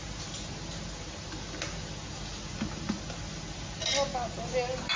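A few light clicks of dishware handled at a kitchen bowl, ending with a sharp clink that rings on briefly, over a steady low background hum.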